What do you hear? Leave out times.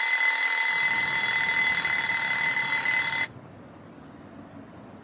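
Alarm clock ringing loudly and steadily.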